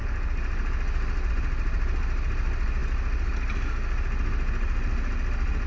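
Several go-kart engines idling together: a steady mechanical rumble with a lot of low-end weight and no revving.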